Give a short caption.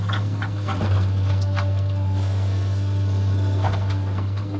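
JCB JS 235 HD tracked excavator's diesel engine running steadily, heard from inside the cab, with a hydraulic whine that shifts in pitch as the boom swings and the bucket works.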